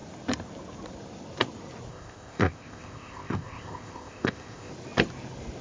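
Footsteps climbing wooden stairs: a steady series of footfalls on the wooden treads, about one a second.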